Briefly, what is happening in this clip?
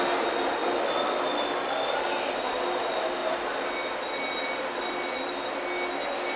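JR West 115 series 3000-subseries electric train pulling into the platform and braking to a stop.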